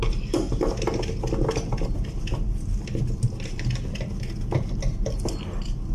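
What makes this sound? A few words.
screwdriver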